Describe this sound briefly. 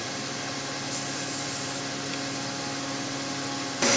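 A steady machine hum.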